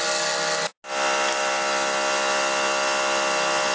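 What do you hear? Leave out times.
Wood lathe motor running steadily with a whining hum while a steel chisel cuts and scrapes a spinning wooden spindle.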